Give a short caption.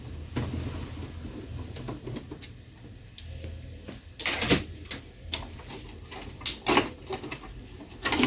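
Irregular small clicks and knocks of a screwdriver backing out the screws of a Xerox B215 printer's logic board, and of the board and its connectors being handled against the metal chassis.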